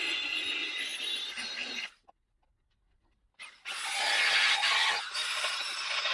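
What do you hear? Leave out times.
Narrow belt file sander grinding down the welds on a steel repair patch.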